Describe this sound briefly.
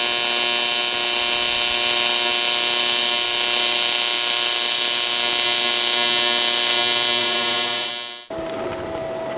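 AC TIG welding arc on aluminum from a YesWelder TIG 200P inverter welder: a steady, even buzz pitched at the machine's 120 Hz AC frequency.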